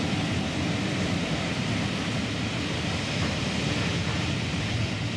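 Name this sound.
train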